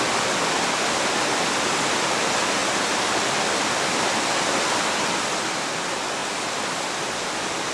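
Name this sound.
waterfall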